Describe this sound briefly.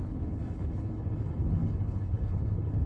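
Steady engine and road drone inside the cabin of a Hyundai Venue driving at around 80 km/h, its four-cylinder engine running under light load.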